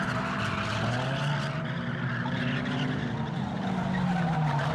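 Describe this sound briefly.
Several 1600cc production-based race cars' engines revving and racing round an oval track, their pitches rising and falling as they go through the bends.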